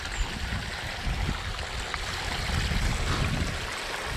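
Steady rushing hiss of water running in an irrigation ditch, under an uneven low rumble of wind on the camera microphone.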